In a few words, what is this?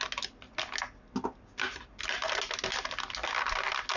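plastic packaging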